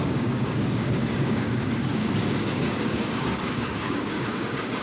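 Freight train of railway tank cars rolling past at close range: a steady rolling noise of steel wheels on the rails, easing slightly near the end.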